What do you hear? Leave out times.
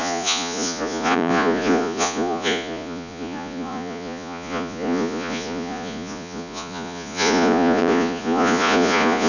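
Hard plastic parts of a vintage Kenner Slave One toy clattering and knocking against each other and the ceramic sink as they are washed and scrubbed with a toothbrush in soapy water, with splashing and sloshing.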